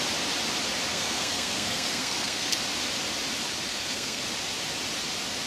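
Steady, even high-pitched hiss of dry-forest ambience, with one faint click a little under halfway.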